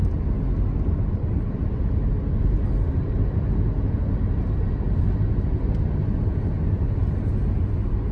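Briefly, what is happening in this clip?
Steady low rumble of road and engine noise heard from inside a car's cabin while driving at speed.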